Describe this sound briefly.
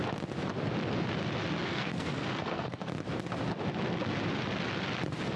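Di Matteo fireworks display at full intensity: a dense, unbroken barrage of shell bursts and bangs.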